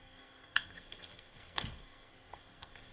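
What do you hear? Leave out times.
Scattered clicks, taps and clatter of multimeter test leads and wires being handled on a bench, probe plugs pushed into the meter's jacks and onto a power board's terminal posts.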